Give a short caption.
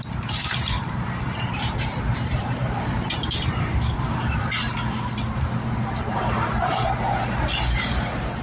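Coins clinking as they are handled and fed one after another into a vending machine's coin slot: scattered short metallic clinks, over a steady low hum.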